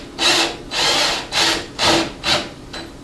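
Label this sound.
hand tool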